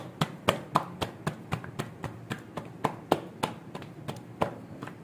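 Paratha dough being slapped and patted between the hands to stretch it: a quick, even run of soft smacks, about three or four a second, that stops near the end.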